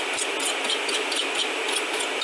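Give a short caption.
Stiff acid brush scrubbing isopropanol over the solder side of a circuit board to clear away flux. It makes quick, irregular scratchy ticks over a steady hiss.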